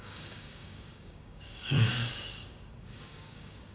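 A man's short voiced exhale about two seconds in, against quiet room tone.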